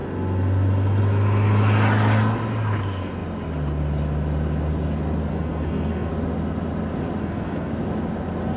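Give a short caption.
Car engine and tyre noise heard from inside the cabin while driving at highway speed.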